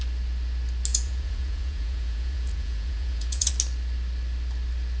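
Light clicking of a computer mouse and keyboard: a single click about a second in, then a quick run of several clicks around three and a half seconds in, over a steady low hum.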